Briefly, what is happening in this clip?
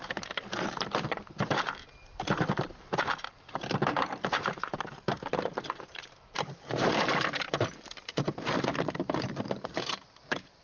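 Cured mortar cracking and breaking away from the cells of a plastic shower base as a flat-bladed hand tool pries and scrapes it out, with chunks knocking against the plastic. The scraping and cracking come in spells of rapid strokes with brief pauses.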